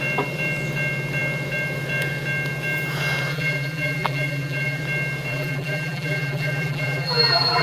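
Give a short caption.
An approaching diesel freight train gives a steady low rumble in the distance.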